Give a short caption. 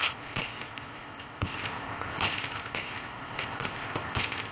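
Basketball bouncing on an outdoor asphalt court as it is dribbled.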